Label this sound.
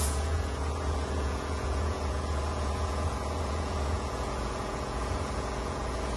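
spray gun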